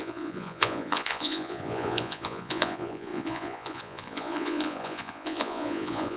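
Laptop keyboard being typed on: irregular sharp key clicks, some louder than others, over a faint low murmur.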